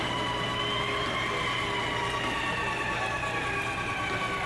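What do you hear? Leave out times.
Fire engine siren wailing in long, slow glides.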